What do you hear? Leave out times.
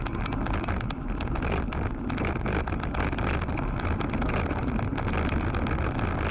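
Mountain bike rolling fast over a gravel dirt track, the tyres crunching on the stones and the bike rattling with many small clicks, under steady wind rush on the camera's microphone.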